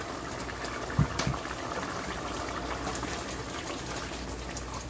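Chicken and broth simmering and bubbling in a large stainless steel pot, with a wooden spoon stirring through it; a single knock about a second in.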